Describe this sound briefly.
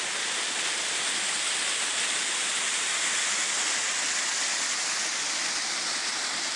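Small waterfall pouring over rocks, its water rushing steadily and loudly.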